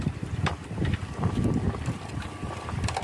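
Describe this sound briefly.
Wind buffeting the microphone over open sea, a gusting rumble, with the sea washing in the background and scattered small knocks and clicks.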